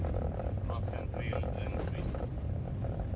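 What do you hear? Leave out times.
Steady low drone of a Jeep Cherokee XJ's engine and road noise inside the cabin while driving, with short bits of a man's voice.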